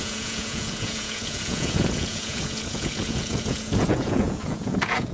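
Water pouring and splashing steadily onto a freshly welded front-wheel-drive axle's inner CV joint, quenching the hot weld. A faint steady low hum runs underneath.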